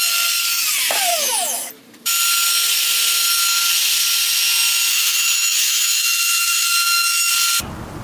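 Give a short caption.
Router running at full speed with a steady high whine as its bit cuts the edge of a cherry board.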